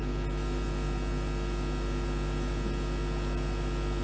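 Steady electrical mains hum picked up by the recording microphone, a constant low buzz with faint hiss, and two faint clicks about half a second apart near the start.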